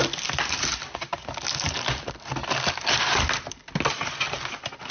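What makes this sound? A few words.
plastic wrap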